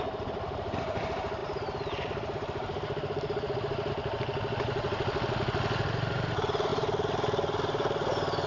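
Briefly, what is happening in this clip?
Yamaha R15 V2.0's single-cylinder four-stroke engine running at steady low revs as the motorcycle rides slowly over a rough dirt track.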